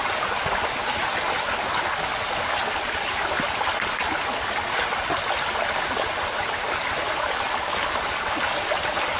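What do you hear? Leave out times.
Steady rushing of a nearby stream.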